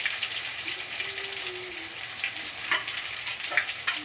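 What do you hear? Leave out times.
Marinated fish pieces deep-frying in hot mustard oil: a steady sizzle with scattered crackles and a few sharper pops.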